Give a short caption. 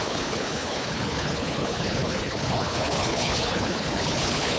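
Sea waves breaking and washing over rocks and a pebble shore: a continuous surf noise.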